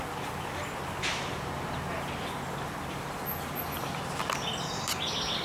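Outdoor ambience with birds chirping faintly, high and repeated, plus two short sharp taps about four and a half and five seconds in.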